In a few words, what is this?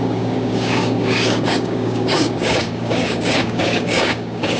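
hand plane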